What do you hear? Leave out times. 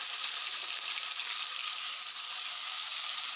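Pieces of common carp, rubbed with turmeric and salt, frying in hot mustard oil in a kadai: a loud, steady sizzle.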